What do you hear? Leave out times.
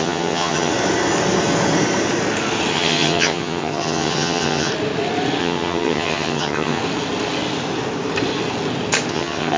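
Electric power wheelchair driving across concrete, its drive motors running with a steady low whir under outdoor background noise, with a few sharp clicks.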